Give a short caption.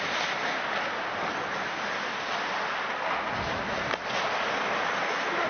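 Ice hockey in play: skates scraping the ice and sticks and puck clacking, with players calling out a couple of times.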